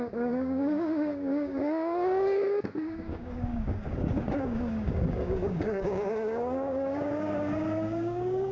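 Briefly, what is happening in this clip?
Off-road rally car engines revving hard at full throttle, the pitch climbing and dropping back again and again as the cars shift up through the gears on several passes.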